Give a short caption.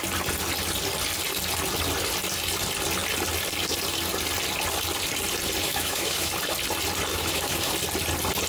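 A Mother of Pearl bath bomb fizzing in bath water: a steady hiss of bursting bubbles, dotted with fine crackles.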